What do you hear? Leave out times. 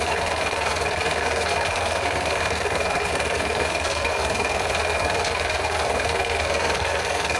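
A small machine running steadily, with a constant whirr and a low hum.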